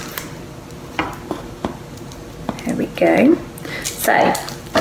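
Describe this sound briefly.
Kitchen foil crinkling and sellotape being pulled off and pressed on as a foil ball is taped to a string: scattered short rustles and sharp tearing sounds.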